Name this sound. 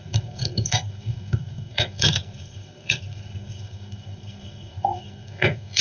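laptop drive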